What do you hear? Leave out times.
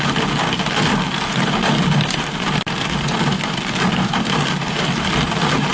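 Steady rain falling, many small drops ticking over an even hiss, with a low steady rumble underneath.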